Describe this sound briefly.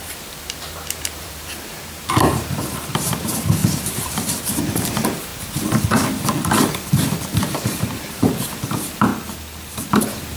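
Stiff electrical wires rustling and scraping as they are folded and pushed into a wall box, with many small clicks and knocks of plastic switch bodies and metal mounting straps.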